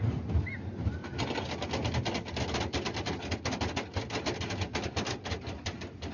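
Fairground ride rattling as it runs: from about one and a half seconds in, a fast, uneven run of sharp clicks and clatter over a low rumble.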